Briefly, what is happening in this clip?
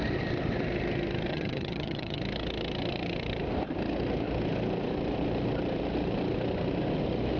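Racing kart engine running hard through a race, heard from the driver's helmet, its pitch wavering up and down with the throttle through the corners.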